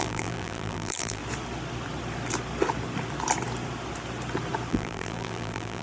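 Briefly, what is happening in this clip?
Pink slime being stretched and pressed into its plastic tub by hand, giving a few short sharp clicks and pops.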